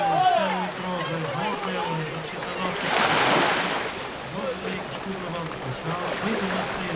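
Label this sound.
horn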